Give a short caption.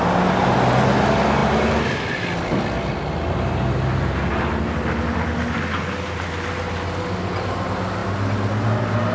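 Construction site ambience: heavy diesel machinery and trucks running together, their engines rising and falling in pitch as they work.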